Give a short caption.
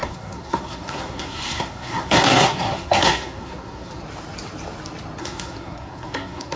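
Scattered light clicks and taps.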